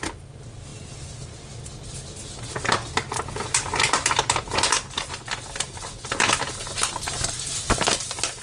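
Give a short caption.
Salt being added by hand to a stockpot of beef and mushrooms.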